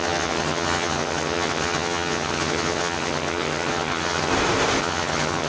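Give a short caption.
Steady rumbling and rushing of trains running on the rails at speed, two trains side by side on parallel tracks.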